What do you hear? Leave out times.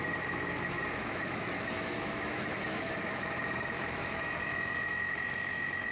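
Small vintage moped engines running steadily on the move.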